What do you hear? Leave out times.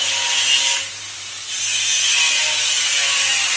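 Wave Roaster drum coffee roaster running.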